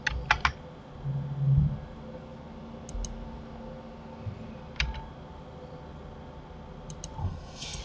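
Computer keyboard keystrokes and clicks while working Blender shortcuts (duplicate and rotate), as a few sharp clicks in small clusters. There is a brief low hum about a second in and a short hiss near the end.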